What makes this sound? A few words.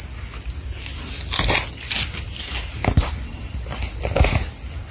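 insects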